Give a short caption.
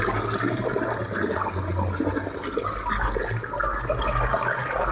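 Small shallow stream running and babbling over rocks.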